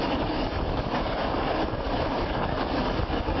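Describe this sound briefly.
A freight train of tank wagons running close alongside, heard from the moving Trans-Siberian train: a steady, loud rumbling din of wheels on rails.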